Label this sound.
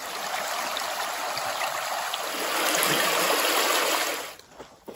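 creek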